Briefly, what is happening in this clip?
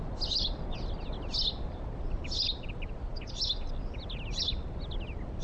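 Small songbirds chirping.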